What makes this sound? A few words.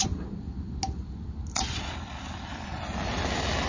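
match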